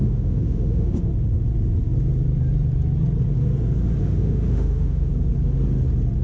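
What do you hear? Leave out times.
Polaris RZR side-by-side's engine running with a steady low rumble as it crawls over a tricky stretch of rough trail, with a few short knocks from the vehicle going over the ground.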